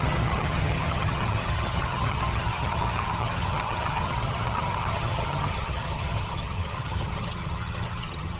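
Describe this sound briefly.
OO gauge model trains running on an outdoor garden layout: a steady rolling rumble of wheels on track.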